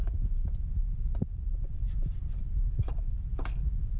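Low steady rumble of the microphone being handled, with a handful of light clicks and scrapes as the 4L60E's 2-4 band servo cover is thumbed into its bore in the transmission case.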